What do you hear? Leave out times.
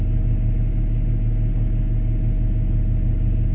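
Steady low machinery hum of a Halifax-class frigate, with several constant tones under a noisy rush.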